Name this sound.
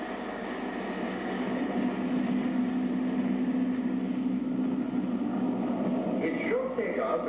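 turboprop engine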